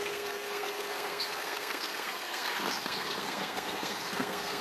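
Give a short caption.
Shallow stream trickling and splashing over rocks, a steady water noise, with a steady hum under it.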